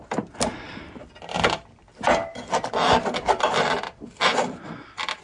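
Hands working at the plastic bodywork and seat-lock bracket under a Yamaha Zuma scooter's seat: scattered rubbing and scraping with light clicks, the loudest a single sharp click a little over one and a half seconds in.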